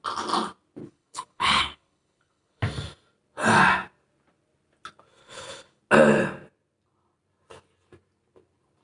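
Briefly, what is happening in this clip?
Close-up mouth sounds of a person drinking and eating.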